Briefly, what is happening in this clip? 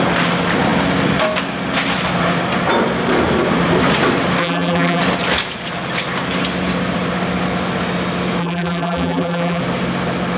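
Cat 352F demolition excavator's C13 diesel engine running with a steady hum, under the crunching and cracking of reinforced concrete being broken from the upper floors and rubble clattering down.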